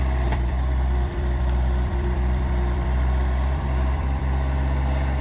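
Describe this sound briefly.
Bobcat 753 skid-steer loader's diesel engine running steadily under load as the machine drives and pushes brush.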